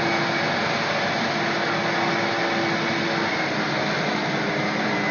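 Distant gas leaf blower running steadily: an even, noisy drone with a faint whine.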